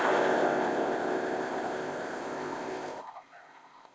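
Hot-air balloon's propane burner firing in one loud blast of about three seconds, starting abruptly and cutting off sharply.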